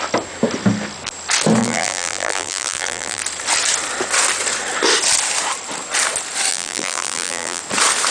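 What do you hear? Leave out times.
Footsteps through dry fallen leaves.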